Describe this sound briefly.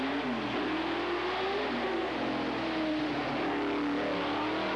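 Race car engines at full throttle climbing a hill course, the pitch rising and falling again and again as they accelerate, shift and brake for corners.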